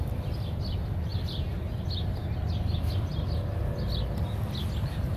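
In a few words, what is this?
bird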